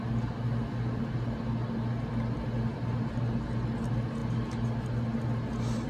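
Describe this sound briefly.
Steady low hum from equipment or ventilation in the room.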